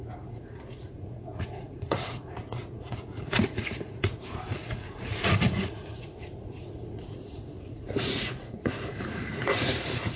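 Hands handling CDs and their plastic cases on a tabletop: scattered clicks and taps, the sharpest about three and a half seconds in, with soft rustling a little past the middle, over a faint steady low hum.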